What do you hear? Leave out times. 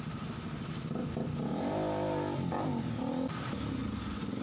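Kawasaki RS 200's single-cylinder engine running and revving.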